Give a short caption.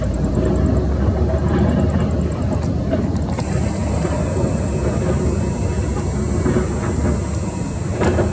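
A steady low rumble with faint voices.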